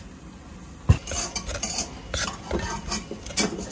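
Wooden rice paddle scraping and knocking against the inside of a pot while cooked rice is scooped out. A sharp knock comes about a second in, followed by a run of short, uneven scrapes and taps.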